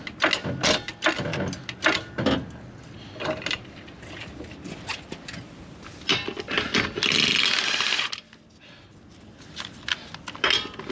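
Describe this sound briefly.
Hydraulic floor jack being pumped to lift a car, a series of short metal clanks and creaks from the handle strokes.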